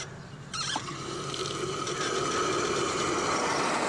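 Hot Great Artesian Basin bore water, under about 160 psi and at 100 °C, jetting from a bore-head valve as it is opened. It makes a rushing hiss that grows steadily louder, with a short squeak about a second in.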